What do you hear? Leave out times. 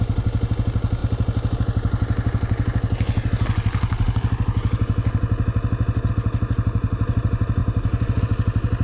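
Honda CB 250F Twister single-cylinder motorcycle engine running while being ridden.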